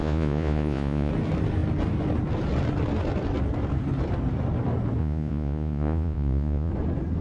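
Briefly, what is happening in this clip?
Motorcycle engine running under way with wind and road noise.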